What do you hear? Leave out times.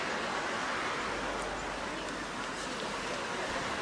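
Cars passing one after another on a coastal bridge road, each a slow rising and falling rush of tyre and engine noise, over a steady wash of wind and surf.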